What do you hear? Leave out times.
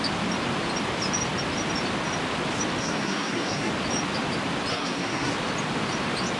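Outdoor garden ambience: a steady rushing background noise with faint, scattered high chirps throughout.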